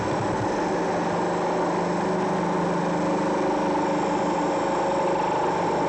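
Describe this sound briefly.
Steady mechanical drone of a ship's engine and machinery heard from the bridge, several constant hums over a wash of wind and sea noise.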